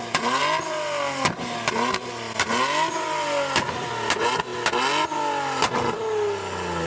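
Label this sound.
car exhaust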